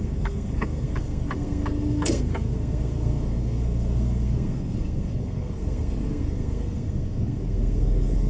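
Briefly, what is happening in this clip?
Vehicle engine and road noise heard from inside the cab, a steady low rumble while driving.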